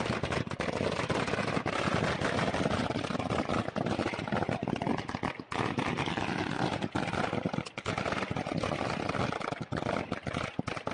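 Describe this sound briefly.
A long string of firecrackers laid along the road going off in a rapid, continuous crackle of bangs.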